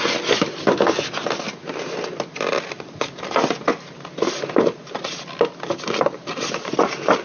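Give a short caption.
Thick designer series paper being folded along score lines and burnished.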